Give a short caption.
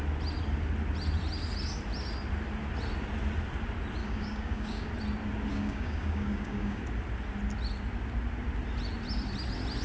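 Steady low rumble of road traffic.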